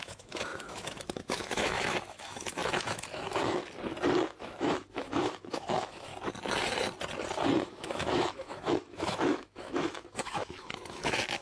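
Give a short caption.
Close-miked biting and chewing of chunks of white, snow-like frosty ice: crisp crunches in quick, uneven succession.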